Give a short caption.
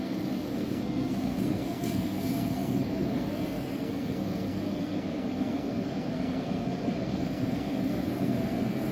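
A steady low hum in a small tiled room.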